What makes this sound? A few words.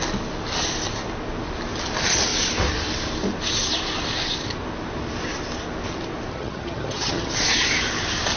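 rustle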